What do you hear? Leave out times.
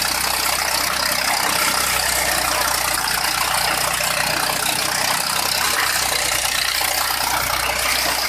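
Mahindra paddy thresher running steadily with the engine that drives it: a continuous mechanical noise with a low, uneven rumble underneath.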